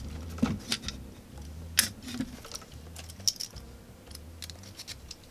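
Scattered sharp clicks and light taps of a metal hobby knife and a plastic blade case being handled as a blade is picked out and fitted into the knife; the sharpest click comes about one and a half seconds in.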